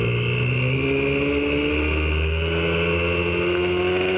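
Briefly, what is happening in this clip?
YCF 125cc four-stroke pit bike engine heard from on board at racing pace. Its pitch climbs and falls again and again as it accelerates through the gears and backs off for the corners.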